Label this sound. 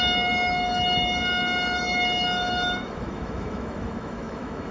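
train horn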